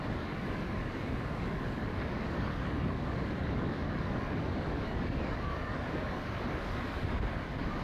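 Wind blowing across a phone's microphone: a steady rush of noise, heaviest in the low end.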